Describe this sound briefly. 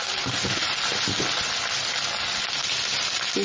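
Fresh mint and coriander leaves frying in hot oil in a pan.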